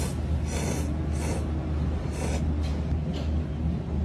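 Ramen noodles being slurped off chopsticks in a string of about six short slurps, over a steady low hum.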